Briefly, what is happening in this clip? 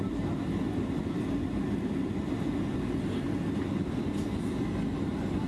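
Cabin noise inside a Boeing 737-800 rolling on the ground after landing: a steady, even rumble from the CFM56 engines and airframe, with faint steady whines above it.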